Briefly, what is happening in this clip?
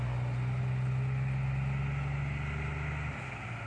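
Semi-truck diesel engines running under load on a climb, the engine note shifting in steps several times.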